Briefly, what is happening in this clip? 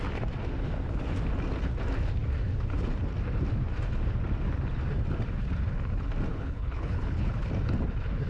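Wind buffeting a GoPro HERO10 Black's microphone at riding speed: a steady, heavy low rushing noise.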